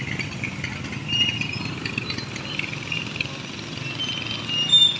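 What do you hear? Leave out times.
Street traffic noise, mostly motorcycles and cars passing with a steady engine rumble.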